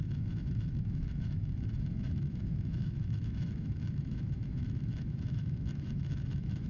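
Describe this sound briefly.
Inside the cabin of a Boeing 777-300ER at takeoff thrust: a loud, steady, deep rumble from its GE90 engines and the rushing air as the airliner lifts off the runway and climbs.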